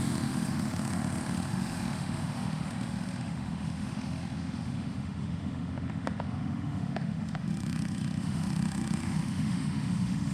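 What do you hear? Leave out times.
A pack of racing karts with Briggs & Stratton LO206 four-stroke single-cylinder engines running on track.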